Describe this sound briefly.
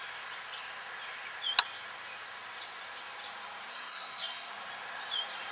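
Outdoor riverside ambience.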